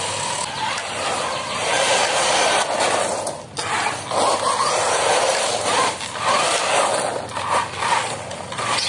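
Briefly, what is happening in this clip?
Subotech BG1513 1/12-scale RC buggy's electric motor whining, its pitch rising and falling with the throttle, over the hiss of its tyres running through water on wet asphalt.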